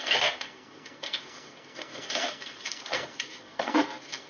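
A gauge and its small box and packaging being handled by hand: a few scattered knocks, clicks and rustles. The loudest comes about half a second in, and others follow at irregular intervals.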